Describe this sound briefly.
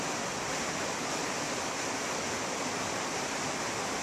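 Creek whitewater rushing and spilling through a narrow tunnel under the rocks, heard up close: a steady, loud rush of water.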